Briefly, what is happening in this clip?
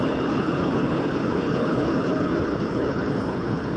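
Daegu Metro Line 2 subway train running at speed through a tunnel: a steady rumble of wheels on rail and traction motors.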